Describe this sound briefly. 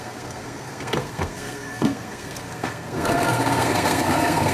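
A few sharp clicks and knocks as the jar is handled.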